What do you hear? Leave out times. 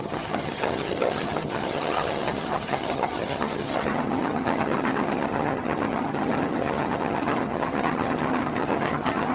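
Steam-hauled train running, heard from a carriage window: a steady rumble and rattle of the locomotive and coaches on the rails.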